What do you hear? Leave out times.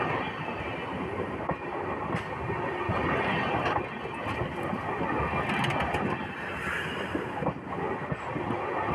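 Train coaches rolling past at rail level: a continuous rumble and clatter of steel wheels running on the rail beside the microphone, with a faint high wheel squeal.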